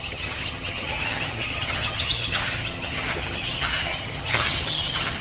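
Insects droning steadily in the trees, with footsteps on a dirt path about twice a second and a low steady rumble underneath.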